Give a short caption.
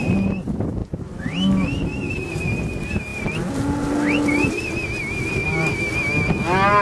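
A herd of cattle mooing and bawling, several calls overlapping.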